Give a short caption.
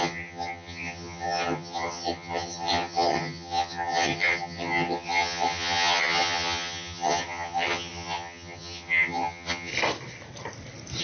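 An alabai (Central Asian Shepherd) puppy gnawing and chewing a piece of raw meat, with irregular crunches and clicks of its teeth.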